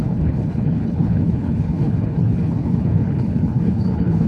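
Steady low rumble of a Boeing 737-800's engines and airflow, heard inside the passenger cabin in flight.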